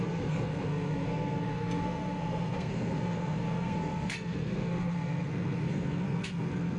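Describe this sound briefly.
Electric air blower forcing air into a furnace fire: a loud, steady drone with a thin high whine over it, and a few faint clicks.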